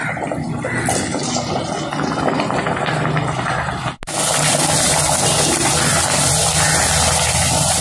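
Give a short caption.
Thattai discs deep-frying in hot oil, the oil sizzling and bubbling around them.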